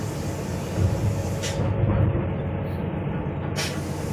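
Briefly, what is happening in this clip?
Kobelco hydraulic excavator's diesel engine running steadily as the machine lifts and carries a heavy pulley block on a sling.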